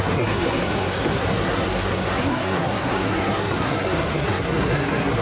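Steady, dense rumble of a crowd of passengers walking and rolling suitcases, with a low hum underneath.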